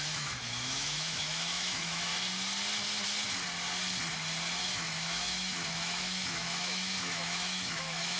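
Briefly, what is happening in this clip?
A car doing a burnout, its engine held at high revs over a steady hiss of spinning, squealing tyres.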